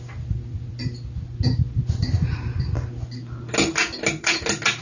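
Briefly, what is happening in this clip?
Litex hugger ceiling fan motor running with a low hum.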